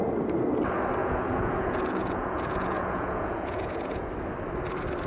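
Jet engine noise from Kawasaki T-4 jet trainers, a steady rushing sound that grows fuller about a second in.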